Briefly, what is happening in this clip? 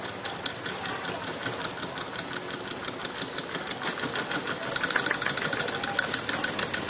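Homemade beverage-can Stirling engine running, its crank linkage and flywheel clattering in a fast, even ticking rhythm as it drives a small generator.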